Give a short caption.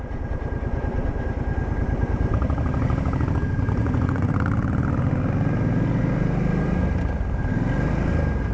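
Suzuki Boulevard C50T's 805 cc V-twin engine running under way on the road, heard from the rider's seat.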